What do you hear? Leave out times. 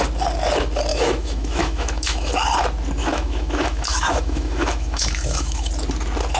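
A person biting and chewing crunchy chunks of refrozen blended humidifier frost from a freezer: a dense run of sharp icy crunches.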